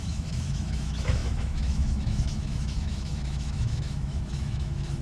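Hand wet-sanding of a plastic headlight lens with fine 2000-grit sandpaper on a foam pad, the strokes giving only a faint, uneven rubbing hiss. A steady low rumble lies under it and is louder than the sanding.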